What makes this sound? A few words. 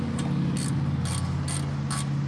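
ratchet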